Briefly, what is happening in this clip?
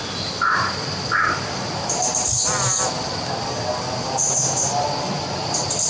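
Insect chorus.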